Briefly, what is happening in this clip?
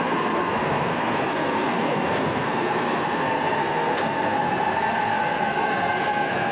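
E655 series 'Nagomi' electric train rolling slowly into a platform as it brakes to a stop: a steady rumble from the passing cars, with a high tone that sinks gently in pitch as the train slows.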